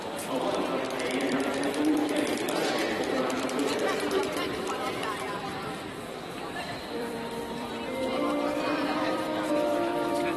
Budapest, Budapest-Nyugati, Hungary - Budapest és Prága között
Ěrtesítés a vonat indulásáról Budapest és Prága között